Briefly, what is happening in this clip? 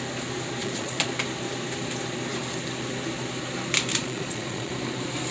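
Hot oil sizzling steadily as flour-dusted cassava balls deep-fry in a pan, with a few light knocks of a cooking utensil against the pan.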